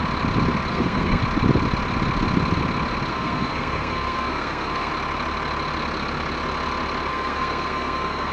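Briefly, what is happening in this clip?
M142 HIMARS launcher truck's diesel engine running steadily.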